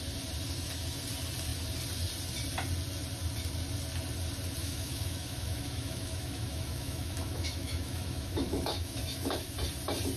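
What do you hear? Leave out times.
Okra stir-fry sizzling in a pan.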